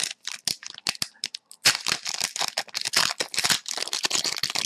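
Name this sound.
foil wrapper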